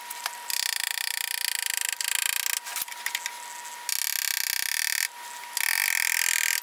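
Hand hammer driving a flat-bottomed punch against the threaded collar on a lathe's lead screw to turn it loose, heard as three runs of quick, light metallic tapping.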